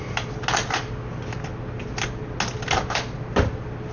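Metal latches on an aluminium briefcase-style card box being pressed and worked by hand: a string of irregular sharp clicks and clacks, with a duller knock near the end. The latch will not open, which the host calls broken.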